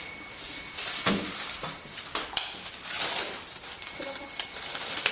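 Rustling with a few sharp clicks, as a hand works the metal buckle of a golden retriever's nylon harness.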